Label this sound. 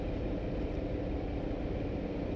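traffic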